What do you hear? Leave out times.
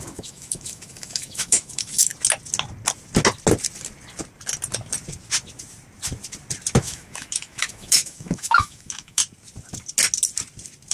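Irregular metallic clicks, clinks and knocks of hand tools and loose parts being handled in a car's engine bay, from work undoing the screws and hoses of a diesel engine's EGR valve to remove it.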